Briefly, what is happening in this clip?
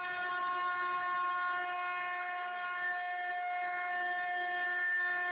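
Conch shell (shankh) blown in one long, steady, loud note, a bright horn-like tone with many overtones.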